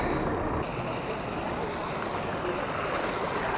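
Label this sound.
car, fountain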